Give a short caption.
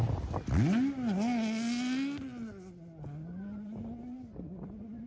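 Off-road rally car's engine revving hard, its pitch climbing and dropping back several times as it changes gear, with a rushing noise before and after.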